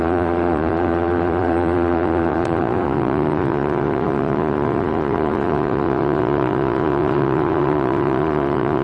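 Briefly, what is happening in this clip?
Paramotor engine and propeller running steadily in flight, heard from the pilot's seat.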